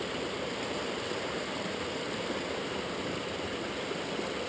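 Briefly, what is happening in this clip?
Mountain headwater stream rushing over boulders and small cascades: a steady, even rush of water.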